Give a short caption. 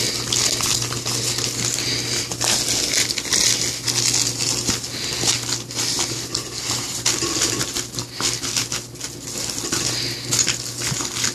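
A dog mouthing and chewing a plush stuffed toy.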